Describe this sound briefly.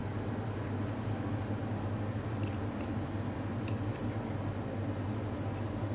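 Boning knife cutting and scraping through a whole raw hen on a plastic cutting board as it is deboned, with a few sharp clicks of the blade over a steady low room hum.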